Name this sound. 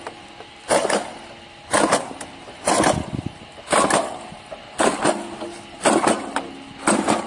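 jab planter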